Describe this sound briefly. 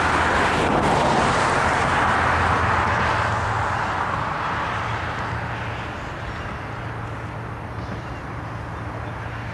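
Intermodal freight train rolling by.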